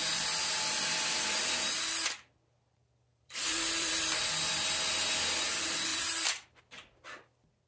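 Cordless drill running in two steady runs of about three seconds each, with a pause between, boring into a pine bed slat for its two screws; a few brief sounds follow near the end.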